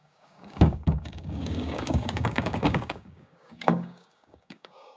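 Plastic Jackson Mega Rocker kayak set down on the roadside tarmac: a loud thunk about a second in, then about two and a half seconds of knocking and scraping as the hull is lowered and slid into place, and one more sharp knock near the end.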